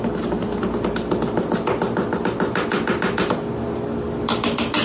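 A measuring spoon tapping quickly against the mouth of a plastic water bottle, about six light taps a second, knocking baking soda into the bottle. The taps grow louder, then stop, and a few sharper knocks and a short scrape come near the end.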